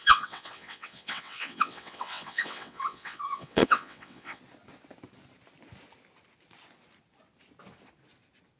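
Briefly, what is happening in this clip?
A bull terrier and a Jack Russell terrier play-fighting.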